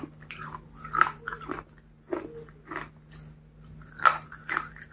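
Close-miked chewing of a chocolate-dipped bite: irregular crisp crunches and mouth clicks, a few a second, with the loudest bites about a second in and about four seconds in.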